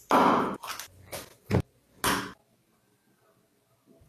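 Handling noises: a few knocks and thumps as a glass jar and a cream carton are handled and set on a wooden tabletop. The loudest and longest comes about half a second in, and the others follow within the next two seconds.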